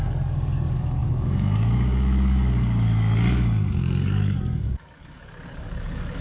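Exhaust of a widebody Honda S2000 running, its engine note climbing about a second in, held higher for about three seconds, then easing back. About four and a half seconds in it breaks off suddenly and a quieter car engine is heard, growing louder as an older Mercedes station wagon rolls past.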